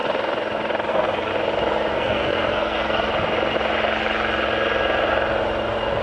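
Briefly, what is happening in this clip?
AgustaWestland AW159 Wildcat helicopter running on the runway and lifting off: its twin turboshaft engines whine steadily over the noise of the main rotor.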